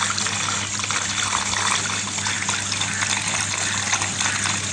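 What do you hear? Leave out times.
Small submersible water pump running in a tub of murky wastewater, its outlet jetting a stream that splashes and gushes steadily, over a steady low hum from the pump.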